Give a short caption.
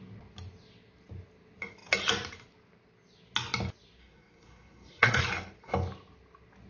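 Steel spoon scraping and clattering against a stainless steel pan in irregular bursts, mixing tamarind paste into cooked rice.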